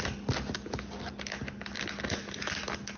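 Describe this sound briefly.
A clear plastic packaging bag of action-figure parts being crinkled and pulled open by hand.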